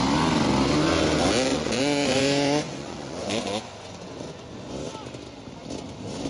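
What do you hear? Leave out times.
Several motoball motorcycles revving up and down at close range, their engine pitch rising and falling over and over.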